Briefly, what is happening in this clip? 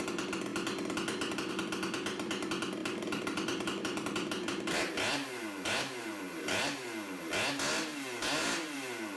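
Husqvarna 266XP two-stroke chainsaw with a custom-built exhaust pipe, running loud and free-revving without cutting.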